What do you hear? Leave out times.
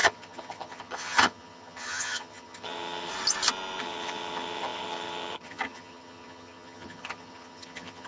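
Irregular sharp knocks and clicks of parts being handled and fitted into a wooden pool table body, over a steady electrical hum.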